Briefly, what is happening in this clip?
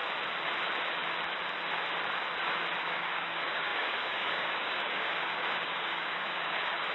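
Shortwave receiver audio of an MFSK32 digital-mode data transmission on 5850 kHz: a continuous warbling stream of data tones under heavy hiss and static.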